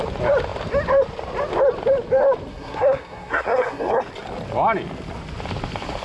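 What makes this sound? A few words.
dog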